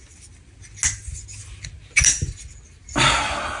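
Titanium folding knife's blade action: two sharp metallic clicks about a second apart as the blade is worked open and shut in the hand, then a soft rustle of the hand on the handle near the end.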